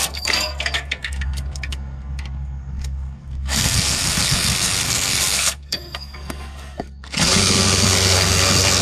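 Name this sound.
cordless ratchet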